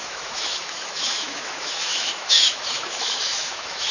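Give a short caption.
Seawater lapping and trickling among shoreline rocks.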